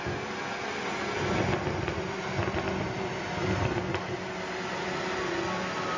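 BMW M140i's turbocharged 3.0-litre straight-six running at a steady engine speed on a rolling-road dyno, with a steady whir from the dyno rollers, the pitch holding level with a few small swells in loudness.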